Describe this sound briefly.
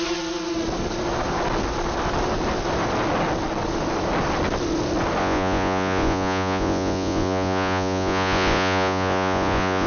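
Motor and propeller of an FPV model aircraft, heard from its onboard camera.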